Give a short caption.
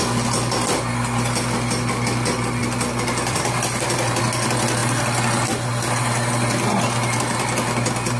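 Electric espresso grinder running steadily, grinding coffee beans into a portafilter held under its spout: a steady motor hum with dense crackling throughout.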